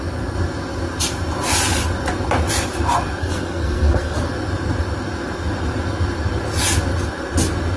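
A silicone spatula stirs soup in a stainless steel saucepan, giving short, irregular scrapes and knocks against the pot, over a steady low hum and hiss.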